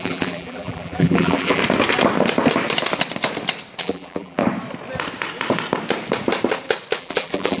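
Paintball markers firing in rapid, irregular runs of sharp pops, several a second, starting about a second in with a short break around the middle.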